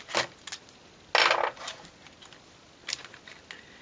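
Plastic packet and acrylic rhinestone sheet being handled and put down on a craft mat: a few light clicks and one louder, brief plastic clatter about one and a half seconds in.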